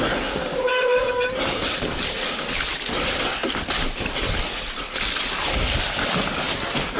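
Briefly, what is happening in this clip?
Mountain bike descending a dirt forest trail at speed: tyres rolling and scrabbling over soft dirt and roots, the bike rattling over bumps, with wind rush on the microphone.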